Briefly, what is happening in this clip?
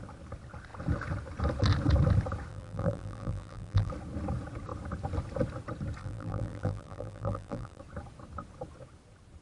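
Kayak paddling on a river: paddle blades dipping and pulling through the water in a loose rhythm, with water splashing and lapping along the hull.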